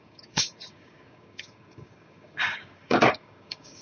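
Tools and craft items being set down and handled on a tabletop: a sharp tap about half a second in, a short rustle of noise, then a louder double knock a little past three seconds.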